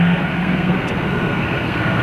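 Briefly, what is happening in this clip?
ATR 42-600 twin turboprop on final approach and flare, its engines and propellers giving a steady, loud drone with a constant low hum and a thin steady whine above it.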